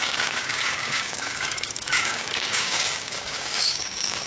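Adult tricycle rolling over an asphalt driveway: a steady hiss of tyres on the grit, with a few sharp clinks and ticks from the bike, the loudest about one and a half, two and a half and three and a half seconds in.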